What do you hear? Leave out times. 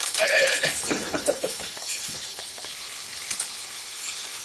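Lego Mindstorms robot dog's old Lego motors and plastic gear trains whirring and clicking, creaky, as it moves its head and legs.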